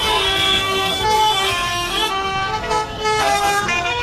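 Many vehicle horns honking at once, overlapping steady blasts at different pitches starting and stopping over one another.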